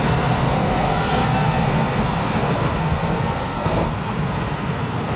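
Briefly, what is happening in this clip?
Taiwan Railway EMU900 electric commuter train moving along an underground station platform: a steady heavy rumble of wheels on rail, with electric motor whine sliding up and down in pitch.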